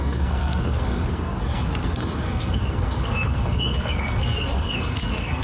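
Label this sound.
outdoor ambience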